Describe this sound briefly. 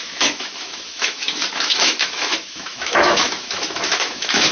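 Brown wrapping paper rustling and crinkling as a parcel is handled and unwrapped, with irregular crackles.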